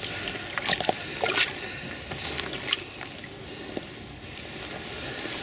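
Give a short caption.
Water sloshing and splashing around a landing net holding a brown trout in shallow stream water.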